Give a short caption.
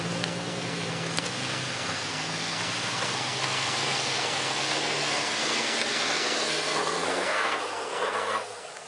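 Engines of off-road 4x4s revving under load as they climb a loose dirt track, pitch stepping up and down with the throttle.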